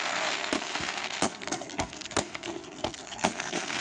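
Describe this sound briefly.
Fireworks display: shells bursting in a rapid, irregular series of sharp bangs, with dense crackling between them.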